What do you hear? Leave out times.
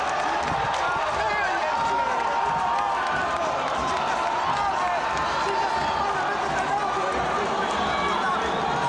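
Football stadium crowd shouting and chanting, many voices at once, with some long held calls over the din.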